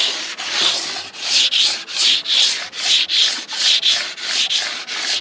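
A wet 200-grit diamond file in an edge guide rubbed back and forth along a ski's steel side edge, a gritty scraping in quick strokes, about two or three a second, sharpening the edge and giving it a finer finish.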